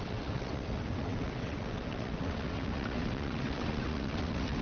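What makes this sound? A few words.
river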